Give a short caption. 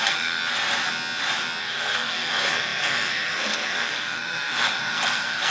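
Electric shaver buzzing steadily as it is worked through a thick beard, with irregular crackles as it cuts the hair.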